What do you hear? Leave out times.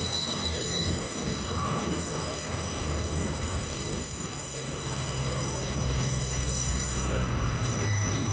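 Pacer diesel railbus running into the platform, its wheels squealing with several high steady tones over the low drone of its underfloor diesel engine.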